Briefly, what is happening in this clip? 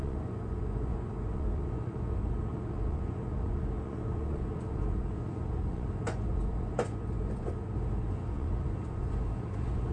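Tour boat's engine running steadily underway, heard on board: a low hum with a slow, regular throb.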